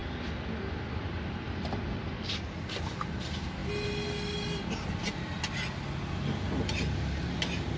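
Steady low rumble of street traffic, with one short car-horn toot about halfway through. Sharp clicks of a metal spatula tapping and scraping on the flat steel griddle come in the second half.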